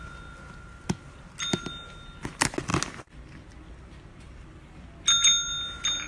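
Desk call bell struck by a cat's paw: it dings about one and a half seconds in and twice more in quick succession near the end, each ring hanging on as it fades. A short flurry of clicks and scuffles comes between the rings.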